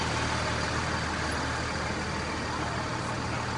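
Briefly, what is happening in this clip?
Fire engine idling steadily close by, a continuous low engine hum with a steady higher whirring noise over it.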